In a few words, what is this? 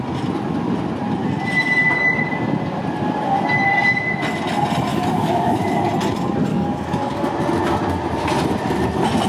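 tram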